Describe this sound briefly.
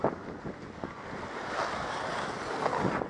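Wind buffeting the microphone during a downhill run, over the hiss and scrape of a Trikke Skki's skis carving the snow.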